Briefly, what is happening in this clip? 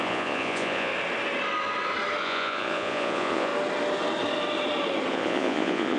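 O gauge model steam train rolling past on three-rail track.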